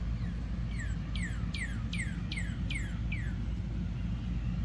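A bird singing a run of about eight clear whistled notes, each sliding downward, at two to three a second, then stopping. Underneath is a steady low drone.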